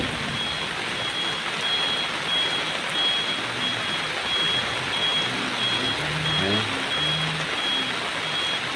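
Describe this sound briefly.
Reversing alarm of a Mitsubishi Fuso truck beeping in a long train of short, high beeps as the loaded truck backs down a slope where it has lost grip on the wet road. Under it, the truck's engine runs and steady rain hisses.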